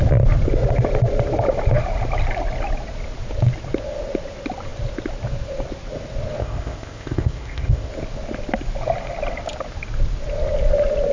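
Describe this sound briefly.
Muffled underwater sound picked up through a GoPro Hero3's waterproof housing.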